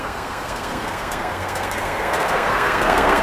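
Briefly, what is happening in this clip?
Street traffic noise.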